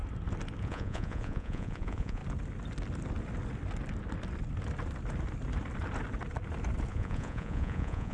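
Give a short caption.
Mountain bike riding down a dry, rocky singletrack, heard from a helmet-mounted action camera: heavy wind rumble on the microphone over the tyres rolling on dirt and loose stones, with frequent clicks and rattles from the bike.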